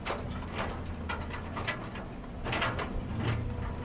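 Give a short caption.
Excavator working among rock boulders: its engine runs low and steady under many irregular knocks and clatters of rock and metal.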